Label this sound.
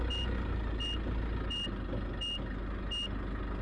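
reversing alarm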